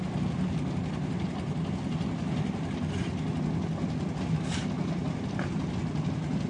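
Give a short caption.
Portable concrete mixer's engine running steadily.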